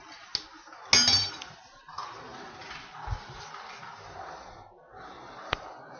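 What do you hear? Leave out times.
A quick run of about five sharp clinks and taps.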